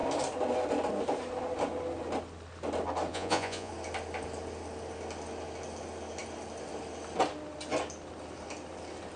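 Apple StyleWriter inkjet printer's mechanism running, a motor whirring in several short runs and then more steadily, with two sharp clicks near the end.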